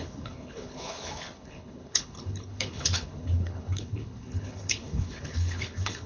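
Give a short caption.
A person eating rice-noodle soup close to the microphone: a run of sharp, wet clicks and smacks of chewing.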